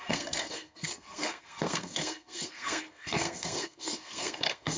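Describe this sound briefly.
Cup swirled and slid over a tabletop with dice rattling and clicking inside it: the dice-stacking technique of spinning the cup until the dice settle into a tower.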